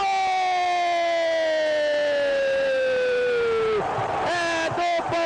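Brazilian TV football commentator's long goal shout: one held note for about four seconds, sliding slowly down in pitch, over a cheering stadium crowd. Shorter shouted calls follow near the end.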